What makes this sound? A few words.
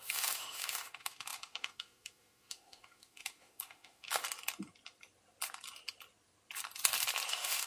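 pen writing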